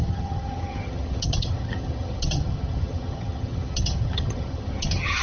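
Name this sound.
computer mouse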